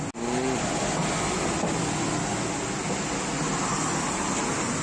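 Steady road traffic noise, an even rushing hum of passing vehicles. A short murmur of a voice comes just after a momentary dropout near the start, and there is a single click a little under two seconds in.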